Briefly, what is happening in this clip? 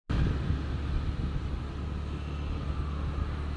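Car driving on the road.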